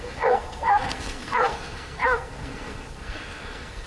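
A hunting dog yelping: four short yelps, each falling in pitch, about two-thirds of a second apart in the first half.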